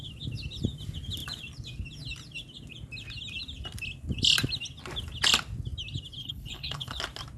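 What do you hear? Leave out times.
A flock of young chicks peeping continuously, many high, short calls overlapping. A few sharp taps cut through.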